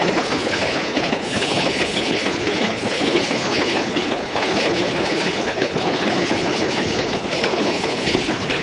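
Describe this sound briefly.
Freight train container wagons rolling past at close range, their wheels clattering steadily over the rail joints.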